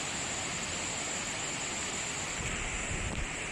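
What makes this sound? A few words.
river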